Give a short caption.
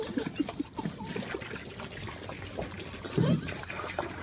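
Water from a garden hose trickling and splashing into a plastic kiddie pool.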